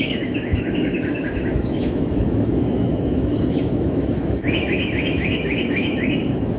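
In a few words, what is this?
insect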